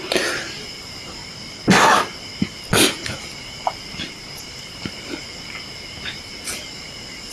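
A person coughs twice, about a second apart, a little over one and a half seconds in, with a fainter breathy sound before them.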